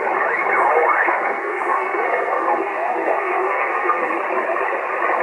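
Single-sideband receiver on 27.385 MHz lower sideband in the 11-metre CB band: steady static hiss with faint, garbled traces of weak long-distance voices fading in the noise.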